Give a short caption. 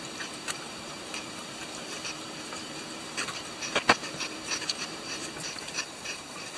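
Hex screwdriver driving small bolts into the standoffs of a carbon-fibre drone frame: scattered light clicks and ticks of metal on metal and carbon over a faint hiss.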